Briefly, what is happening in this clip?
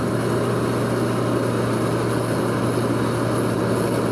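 CLAAS Crop Tiger 30 combine harvester running steadily while its unloading auger pours paddy grain into a tractor trailer: a constant engine hum with a dense rushing noise over it.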